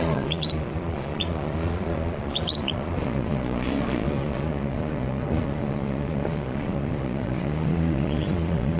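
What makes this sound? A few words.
songbird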